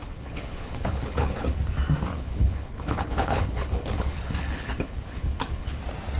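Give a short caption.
Fire catching in a wood stove's firebox on bark, paper and oil-soaked sawdust kindling: faint, irregular crackles and rustles.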